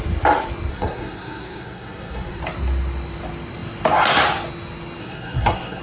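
Several light knocks and one louder, short scrape about four seconds in, as a pet macaque clambers down off a wooden chair and bumps the chair and table.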